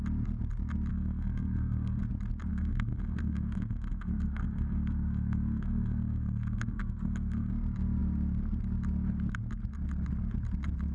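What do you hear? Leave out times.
Kayak running fast through a choppy sea: a loud, steady low rumble, with constant splashing and slapping of spray off the bow.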